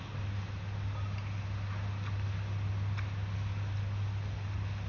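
Steady hiss of heavy rain over a constant low hum, with a few faint clinks of a metal spoon against a glass bowl.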